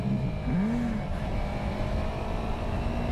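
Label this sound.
motorcycle engine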